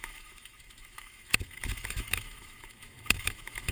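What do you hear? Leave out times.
Downhill mountain bike running fast over a rough dirt trail: wind buffeting the microphone as a heavy low rumble, with constant rattling and sharp clicks from the bike over bumps.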